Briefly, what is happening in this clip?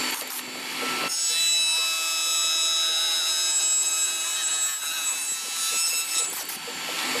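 Spindle moulder running with a steady high whine while its cutter machines notches into the ends of a clamped stack of wooden boards; the rasping cutting noise swells and fades over several passes, with a few abrupt breaks.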